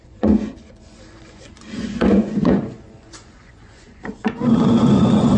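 A few sharp knocks, then, about four and a half seconds in, the upper millstone of a rotary hand quern starts turning on the lower stone by its wooden handle: a steady stone-on-stone grinding noise as the grain is milled.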